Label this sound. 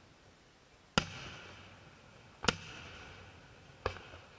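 fireworks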